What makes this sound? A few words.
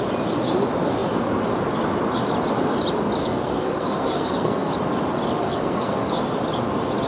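birds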